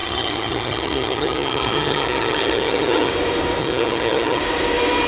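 Boeing 777 jet engines running on the ground, a steady hum with a held whine that rises slightly in pitch and grows a little louder.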